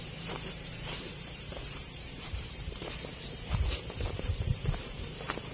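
Steady high-pitched chorus of insects, with faint footsteps on a garden path and a few low thumps about four seconds in.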